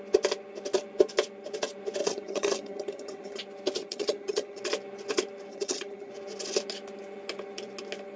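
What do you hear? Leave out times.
A cleaver chopping and slicing raw pork belly on a wooden chopping board.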